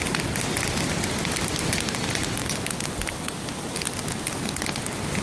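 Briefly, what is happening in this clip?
Wood campfire crackling and popping steadily, many small sharp snaps over a soft hiss.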